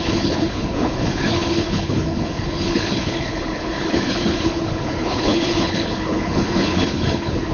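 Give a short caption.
Coal cars of a long freight train rolling past.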